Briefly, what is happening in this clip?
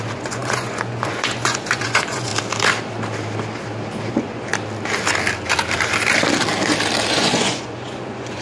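Tape and plastic sheeting being handled and pressed by hand: irregular sharp crinkles and crackles.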